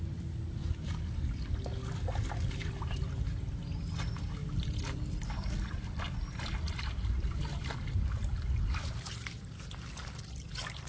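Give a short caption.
Shallow stream water trickling, with irregular splashes and clicks as lettuce leaves are swished and rinsed in it by hand.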